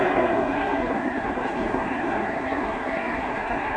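A freight locomotive's horn dies away in the first second, leaving the steady rolling noise of a freight train's cars crossing the road ahead.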